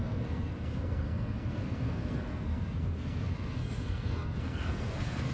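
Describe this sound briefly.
Mostly empty double-stack intermodal well cars of a freight train rolling past: a steady low rumble of steel wheels on rail.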